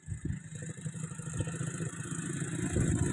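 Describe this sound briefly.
A motor engine passing close by.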